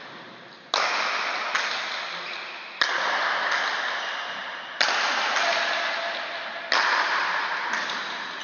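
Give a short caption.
A rally of paleta cuir (Basque pelota played with a leather ball and wooden bats).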